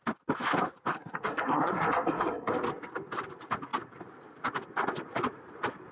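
Large cardboard box being opened and unpacked by hand: cardboard flaps and packing material rustling and scraping, with many sharp clicks and taps, busiest in the first three seconds and lighter later.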